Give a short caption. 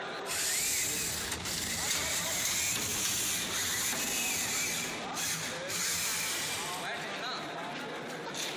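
Crowd chatter around a robot combat arena.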